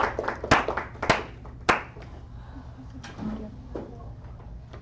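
A few people clapping, scattered sharp claps that die away about two seconds in, leaving quiet room hum with a few faint clicks.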